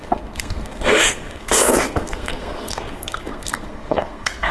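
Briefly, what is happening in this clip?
Close-miked eating of creamy durian flesh: wet bites, smacking and chewing in irregular bursts.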